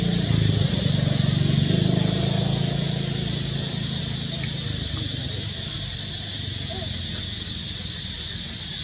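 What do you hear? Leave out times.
Steady outdoor ambience: a constant high insect drone over a low, steady rumble of vehicle engines.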